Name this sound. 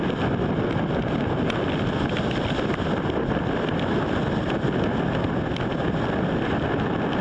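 wind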